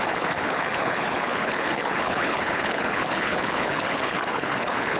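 Large crowd applauding, a steady dense patter of many hands clapping that holds throughout.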